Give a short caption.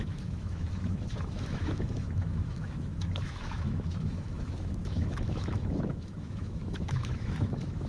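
Surfski paddle strokes, the blade catching and splashing in the water on alternate sides in a repeated rhythm, with water rushing along the hull. Wind buffets the microphone throughout.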